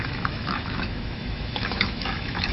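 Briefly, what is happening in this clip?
Cola being poured from one plastic Coca-Cola bottle into another: faint liquid pouring with many small crackles.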